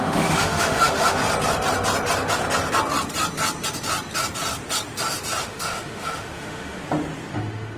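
CNC metal spinning machine's spindle and spun pot winding down after forming. A rhythmic rubbing scrape spaces out to about three strokes a second and fades as the rotation slows, then a single knock comes near the end.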